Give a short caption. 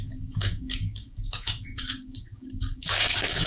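Wrapper of a Panini Contenders Football trading-card pack crinkling in the hands and being torn open.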